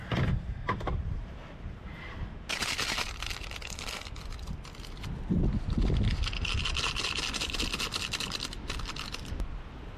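Crinkly foil ramen seasoning sachets being handled and torn open over a pot, with crackling and rustling about two and a half seconds in and a longer stretch from about five and a half seconds in as the sachet is squeezed out.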